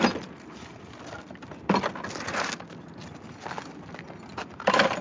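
Rusty scrap metal clanking and scraping as pieces are picked up off the pavement and dropped back onto a loaded folding wagon, with three loud clanks: one at the start, one about two seconds in and one near the end.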